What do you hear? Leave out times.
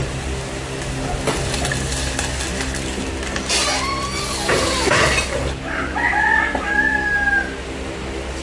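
Wooden spatula stirring sautéing garlic and onion in a small saucepan, knocking against the pot a few times.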